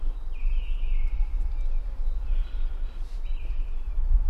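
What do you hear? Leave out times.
Wind buffeting the microphone as a low, uneven rumble.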